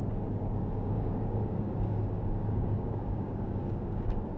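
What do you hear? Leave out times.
In-cabin sound of a 2005 Mini Cooper S (R53) and its supercharged 1.6-litre four-cylinder: the engine idles.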